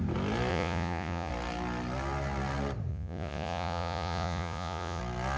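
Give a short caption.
Big-tire mud bog truck's engine revving through the bog hole.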